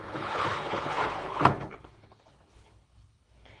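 Sliding basket drawer of a pull-out under-sink organizer being pushed back in: a sliding noise for about a second and a half, ending in a knock as it reaches its stop.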